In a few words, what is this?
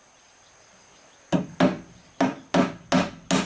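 hammer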